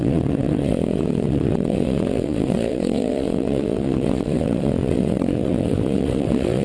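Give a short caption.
Honda CRF450R's single-cylinder four-stroke engine running hard, its revs rising and falling with the throttle, heard from a helmet-mounted camera.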